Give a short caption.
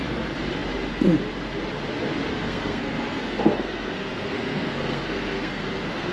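Lifted Jeep Wrangler Rubicon crawling slowly through a rock mine tunnel: a steady engine drone and rumble of tyres on the rocky floor, closed in by the tunnel walls, with a few brief sharper sounds along the way.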